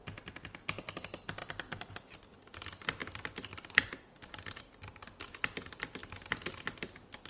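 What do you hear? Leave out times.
Steady, fast typing on a compact mechanical keyboard in a clear case fitted with Kailh Jellyfish Y switches: a dense run of keystroke clacks broken by a few brief pauses.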